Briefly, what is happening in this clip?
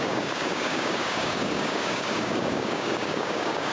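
Wind buffeting the microphone outdoors.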